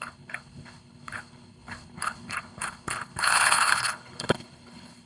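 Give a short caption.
Small clicks and ticks of a tool in the mill's drill chuck being turned by hand into a small brass gear, coming thicker and faster.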